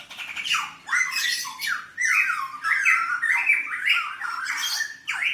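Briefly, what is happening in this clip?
Caged pied butcherbird (jagal Papua blorok) singing.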